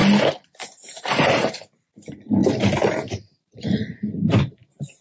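Mostly a woman's voice: one drawn-out word falling in pitch, then a few short low-voiced bursts. A single sharp knock comes about four and a half seconds in.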